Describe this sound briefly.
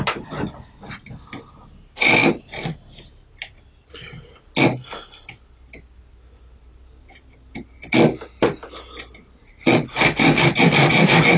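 Leatherman Rebar multitool's small saw blade cutting a strip of pine by hand.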